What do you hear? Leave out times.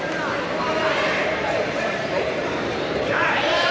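Whistle blasts in a large gym over a steady din of voices and shouting.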